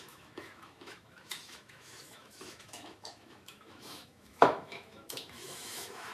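Chopsticks clicking and scraping against a bowl of noodles, with one sharp knock just before halfway through as the bowl is set down on the table.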